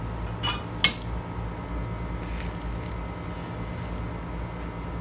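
A few short clicks and clinks of a kitchen utensil against cookware, three in all, the sharpest a little under a second in, over a steady low hum.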